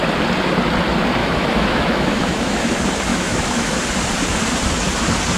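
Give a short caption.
A few quiet footsteps.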